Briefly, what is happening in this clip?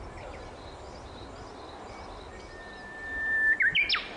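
Wild songbirds singing.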